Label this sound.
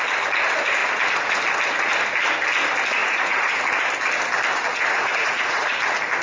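applause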